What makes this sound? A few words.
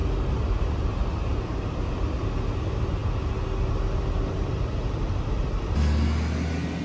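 truck cab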